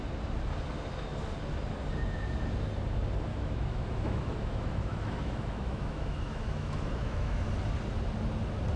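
Steady low rumble of wind on the microphone and road noise as the camera moves slowly along the street, with no distinct event standing out.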